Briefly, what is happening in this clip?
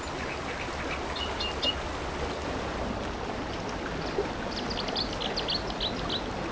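Steady rush of flowing shallow water.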